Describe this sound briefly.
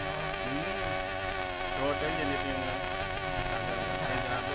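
Distributor test bench motor spinning a Toyota distributor at a steady speed: a continuous hum of many even tones. The distributor is being run up on the tester to check it at speed.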